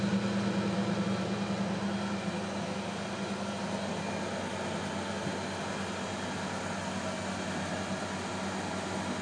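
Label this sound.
washing machine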